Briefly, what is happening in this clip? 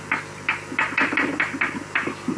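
Writing on a lecture board.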